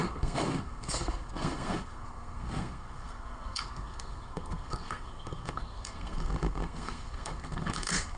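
Small precision screwdriver working screws out of a 2012 Nexus 7 tablet's frame: faint scraping and ticking of the tip on the screws and metal, with a few sharp clicks near the end.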